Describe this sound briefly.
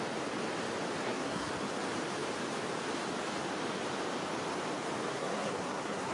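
River rapids rushing over rocks: a loud, steady rush of whitewater.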